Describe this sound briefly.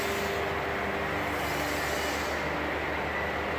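Woodworking machinery of a horizontal finger-joint line running with a loud, steady mechanical noise.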